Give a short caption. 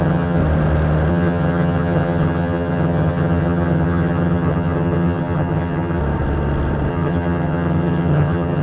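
Suzuki DL650 motorcycle's V-twin engine running at a steady cruising speed, a constant low drone with an even rushing noise over it and no changes in pitch.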